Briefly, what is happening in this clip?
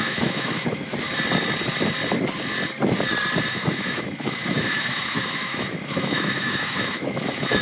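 Wood lathe with a redwood blank spinning, a gouge cutting into it: a continuous scraping, rushing hiss of shavings over the lathe's faint whine. It opens with a brief rising whine and is broken by many short gaps where the cut lets up.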